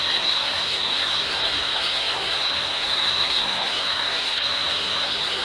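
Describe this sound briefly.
Shallow river riffle: water running steadily over rocks, a constant rushing with a steady high hiss on top.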